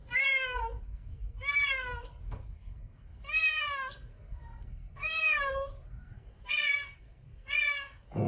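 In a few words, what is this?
kitten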